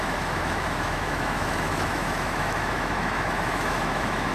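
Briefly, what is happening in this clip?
A fire hose sprays water onto a burned-out van with a steady rushing hiss, over a running vehicle engine.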